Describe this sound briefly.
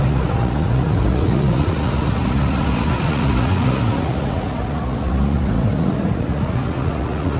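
Busy city street ambience: a steady rumble of road traffic mixed with the general noise of a crowd of pedestrians.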